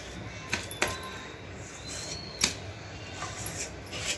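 Three light knocks in a quiet room, about three-quarters of a second, one second and two and a half seconds in.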